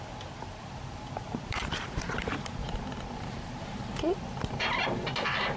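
Sharp metallic clicks and knocks from a wood-burning range cooker's oven and its wire rack as pizzas are put in, a short squeak midway, then a run of lighter clatters near the end.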